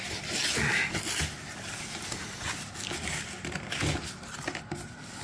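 A cardboard collector box being pulled open by hand: scraping and rustling of cardboard in the first second and a half, then a single sharp knock about four seconds in as the box is handled.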